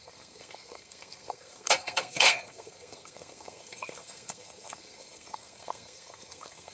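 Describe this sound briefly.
Lemon juice and turmeric tempering boiling in a wide metal kadai: a steady soft crackle of bursting bubbles.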